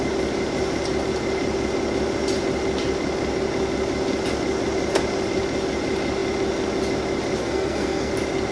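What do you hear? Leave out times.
KiHa 47 diesel railcar standing with its engine idling: a steady hum with a few faint clicks.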